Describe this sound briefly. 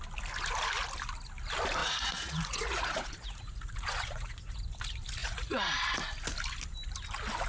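Muddy pond water splashing and sloshing as people wade and grope for fish by hand, in several irregular bursts.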